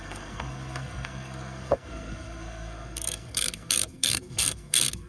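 Socket ratchet wrench tightening the steering wheel's centre nut: about eight short ratcheting rasps, roughly three a second, in the second half. A single sharp click comes about one and a half seconds in.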